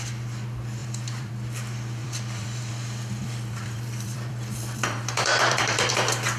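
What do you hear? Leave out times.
Dry casting sand shifting and trickling as an aluminum casting is dug out of a bucket of sand by gloved hands.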